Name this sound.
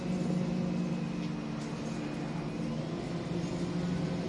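bus engine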